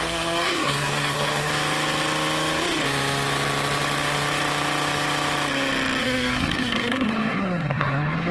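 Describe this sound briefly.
Race motorcycle engine heard onboard, revving up through the gears with three quick upshifts while wind rushes past at speed.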